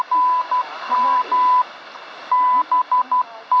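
Morse code call sign from a shortwave standard time-signal station on 15 MHz, heard through a Sony ICF-2001D as a single steady tone keyed in dots and dashes, with a short pause midway. Static hiss runs underneath.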